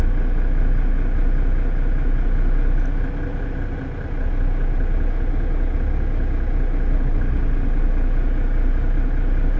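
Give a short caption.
Mercedes-Benz Citaro city bus engine idling steadily while the bus stands at a stop.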